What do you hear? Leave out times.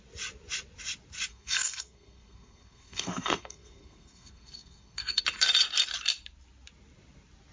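Small metal parts of a 9 mm pistol handled by hand.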